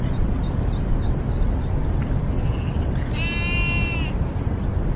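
A goat bleats once, a single call of about a second a little past the middle, over steady low background noise.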